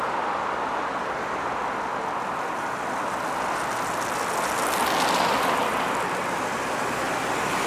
Ленинский пр-т., Москва, Россия - Near Leninsky Prospekt
Near Leninsky Prospekt. I recorded what was happening around me. Mostly you can hear the sound of passing cars. The evening of January 27, 2020. The sound was recorded on a voice recorder.
Москва, Центральный федеральный округ, Россия, 27 January